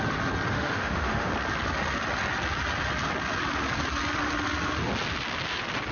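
Motorcycle being ridden along, its engine running under a steady, loud rush of noise.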